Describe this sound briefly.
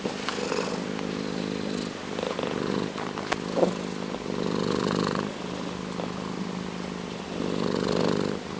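Orange tabby cat purring steadily close up.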